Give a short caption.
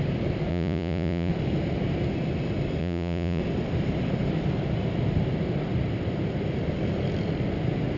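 Motor scooter riding in dense motorbike traffic: a steady engine and road rumble.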